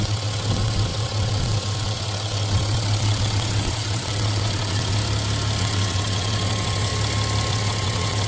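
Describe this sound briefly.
2011 VW Touareg diesel engine idling after a troublesome start.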